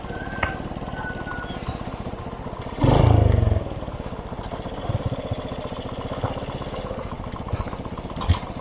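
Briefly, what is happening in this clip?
Motorcycle engine running steadily, heard through a mic inside the rider's helmet, with road and wind noise. Several short loud thumps break through.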